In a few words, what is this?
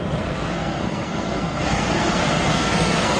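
cutting torch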